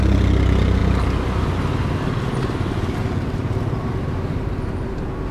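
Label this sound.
car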